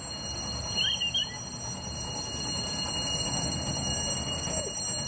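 Baldwin Mikado steam locomotive approaching with its train, a steady rumble growing slowly louder, mixed with street traffic. A brief high chirp about a second in.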